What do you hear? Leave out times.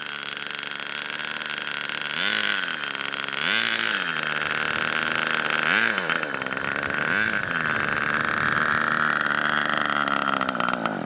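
Super Tigre G-60 two-stroke glow engine of a model aircraft running at low throttle while taxiing.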